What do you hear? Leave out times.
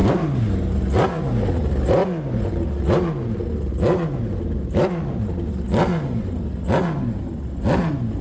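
Classic superbike racing motorcycle engine warming up on a paddock stand.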